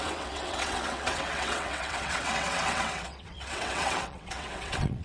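Wood-Mizer LT15 portable sawmill running, its engine going steadily with mechanical clattering, as the log sits on the bed before the cut. A heavy low thump comes about five seconds in.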